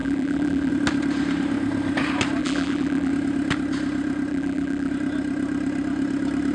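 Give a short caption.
Off-road buggy's engine running at a steady idle.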